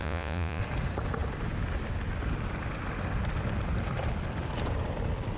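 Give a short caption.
Mountain bike tyres rolling over a loose gravel track: a steady grainy crunch with many small stones ticking. Heavy wind rumble on the microphone runs underneath.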